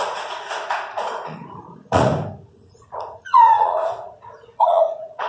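Pinscher bitch in labour whining: two short, falling whines about three and a half and four and a half seconds in. Before them comes rustling and scratching on the mat, with a thump about two seconds in.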